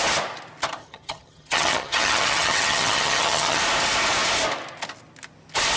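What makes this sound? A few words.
drill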